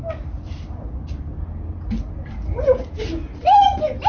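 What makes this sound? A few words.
child voice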